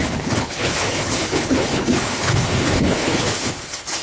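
A cardboard parts box being opened and a clear plastic bag crinkling as a part is lifted out of it: irregular rustling and scraping of cardboard and plastic.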